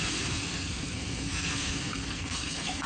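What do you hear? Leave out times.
Boiled masoor dal poured into a kadai of tomatoes frying in hot oil.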